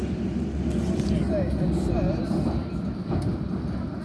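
London Underground Circle line train running, a steady low rumble heard from inside the carriage.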